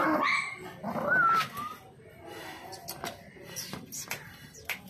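Miniature Pinscher puppy whining: high, wavering yelps in the first two seconds, then a run of light clicks and taps.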